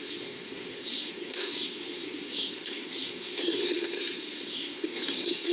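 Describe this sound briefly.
Small birds chirping faintly and repeatedly in the background over a steady low hum.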